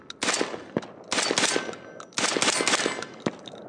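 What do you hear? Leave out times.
Typhoon Defense F12 semi-automatic 12-gauge shotgun firing birdshot rapidly, shot after shot, from a 20-round drum.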